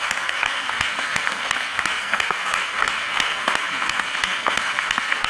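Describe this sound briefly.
Hall audience applauding.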